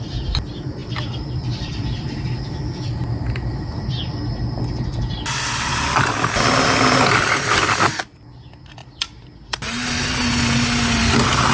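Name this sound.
power drill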